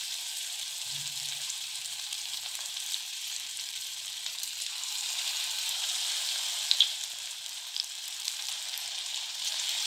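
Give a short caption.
Suji (semolina) fritters deep-frying in hot oil in a kadhai: a steady, dense sizzle with occasional sharp pops.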